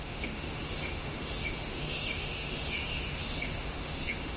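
A bird giving a series of short, high calls, each a quick rise and then a sharp downward slur, about one and a half calls a second, over a steady high background hiss of the forest.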